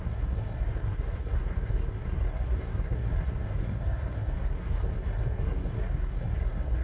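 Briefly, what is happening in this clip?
Steady low rumble of car cabin noise, engine and road, heard from inside the car.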